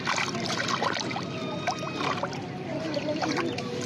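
Water splashing and sloshing as a hand gropes for fish inside a bamboo polo trap standing in shallow water, with sharper splashes about a third of a second and a second in.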